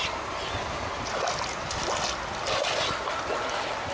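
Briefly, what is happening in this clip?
Birds calling: short, sharp calls repeated irregularly.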